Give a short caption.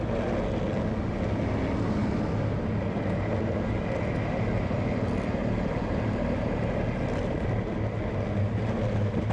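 Steady vehicle and traffic noise: a continuous rumble with road hiss that holds at an even level throughout.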